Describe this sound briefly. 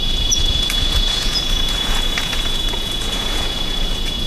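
Black-fronted titi monkey alarm sequence to an aerial predator on the ground.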